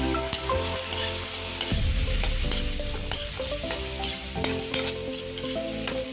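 Metal ladle stirring onion and ginger sautéing in oil in a steel wok, with a steady sizzle and sharp clinks of metal on the pan at irregular intervals.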